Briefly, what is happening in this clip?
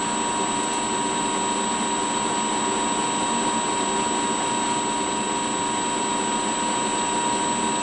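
Metal lathe running on a variable-frequency drive, taking a roughing turning cut about 40 thousandths a side on a short bar in a collet chuck.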